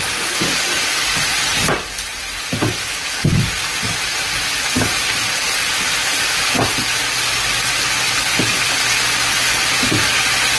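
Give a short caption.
Chopped tomatoes sizzling in a frying pan on an electric stove, with a kitchen knife chopping on a wooden cutting board.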